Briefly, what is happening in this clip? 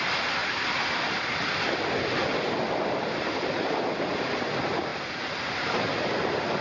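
Water rushing and splashing around a rider sliding down an enclosed fibreglass tube water slide, loud and steady.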